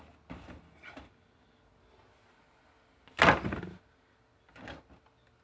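A few short knocks and clunks, like hard objects being handled or set down, with one loud bang about three seconds in.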